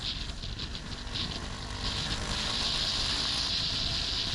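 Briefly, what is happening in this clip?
Dirt bike engine running under way on a rough trail, its revs rising and falling, with heavy wind rumble on the bike's camera microphone.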